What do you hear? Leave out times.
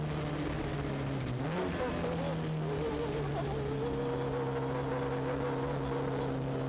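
Supercharged AE86 four-cylinder engine working hard, its note held high and fairly steady.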